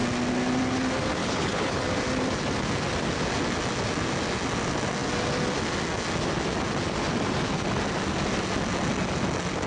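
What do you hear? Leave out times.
BMW S1000R inline-four engine running under way with heavy wind rush on the microphone. The engine note holds steady.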